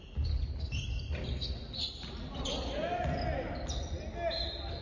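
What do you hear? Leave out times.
Basketball dribbled and bouncing on a hardwood gym floor during live play, with players calling out to each other, all echoing in a large hall.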